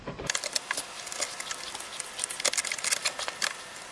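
Nylon zip tie being pulled tight through its locking head on a plastic fender: a run of faint, irregular ratcheting clicks.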